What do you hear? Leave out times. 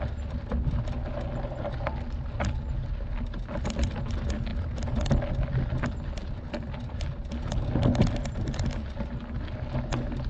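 Mountain bike rolling over a rocky gravel road: tyres crunching on loose stones and the bike rattling with many small knocks over bumps, with a low rumble of wind on the camera microphone.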